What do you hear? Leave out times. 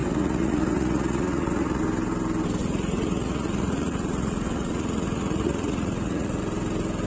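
MTZ Belarus walk-behind tractor engine running steadily under way.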